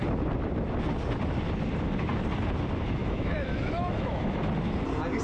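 Older passenger train running, heard loud through an open carriage door: a continuous rattle and rumble of wheels on track with scattered knocks, so loud that people have to shout to hear each other.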